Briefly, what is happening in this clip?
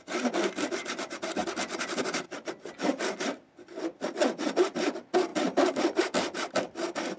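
Thin hand saw cutting wood at the neck joint of a Martin D-41, undercutting the neck heel for a neck reset, in quick short back-and-forth strokes.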